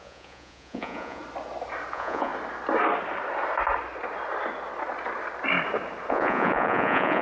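Scattered knocks and thumps, the loudest about three and four seconds in. From about six seconds in, a steady hubbub of many people walking and talking builds up.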